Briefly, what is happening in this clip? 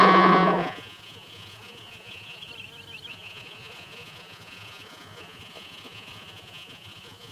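Griffon vultures giving harsh, squealing calls.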